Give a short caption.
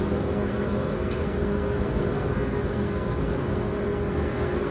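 Diesel engine of heavy construction machinery running steadily, a low hum that holds the same pitch throughout.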